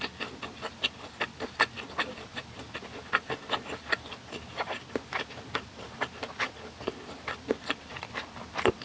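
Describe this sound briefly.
Close-up chewing of egg-battered pan-fried beef slices (yukjeon).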